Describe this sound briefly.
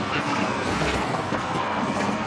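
Outdoor horse-show arena ambience.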